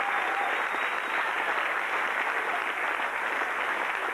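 Audience and cast applauding, a steady clapping.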